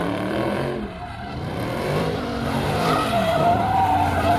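Dodge Charger doing donuts: the engine revs up and down again and again as the rear tires spin and squeal. The high tire squeal grows louder over the last couple of seconds.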